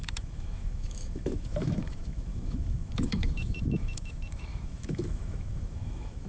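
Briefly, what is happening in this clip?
Wind rumbling on the microphone over choppy water, with several knocks and a short run of quick clicks as fishing rods and gear are handled on a plastic kayak.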